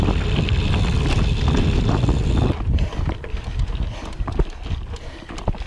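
Wind noise on the microphone and the rumble of a Canyon Grail gravel bike's tyres rolling fast over a dirt trail. About three seconds in it drops to a quieter, slower stretch of scattered clicks and rattles as the tyres roll over loose rocks and gravel.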